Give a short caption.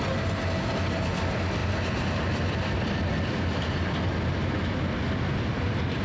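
Intermodal freight train of double-stack containers and highway trailers rolling past over a steel railway overpass: the steady, loud sound of its wheels running on the rails.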